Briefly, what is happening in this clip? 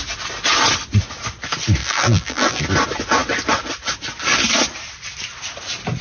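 Dry kindling being handled and laid into a small wood stove's firebox.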